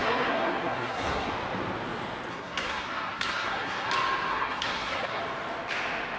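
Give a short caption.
Ice hockey play in an arena rink.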